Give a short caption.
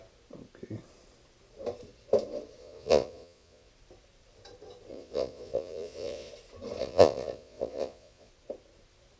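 Hands working on a sheet-metal deer feeder motor housing and its wiring: scattered taps, knocks and rubbing.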